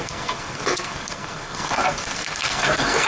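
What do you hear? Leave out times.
A flying insect buzzing faintly in short passes, with a few knocks and scuffs.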